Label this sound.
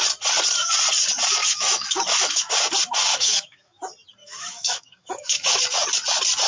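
garden sprayer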